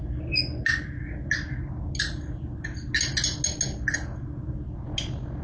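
A spoon clinking and scraping against the inside of a mug as a thick mayonnaise-and-mustard mixture is spooned out: about a dozen short, irregular clicks and taps, the loudest about half a second in.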